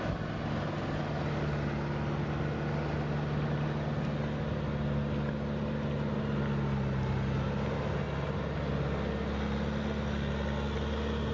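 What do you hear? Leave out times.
Steady engine hum: a motor running at an even speed, its low drone shifting slightly in pitch now and then.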